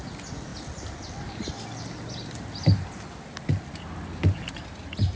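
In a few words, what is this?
footsteps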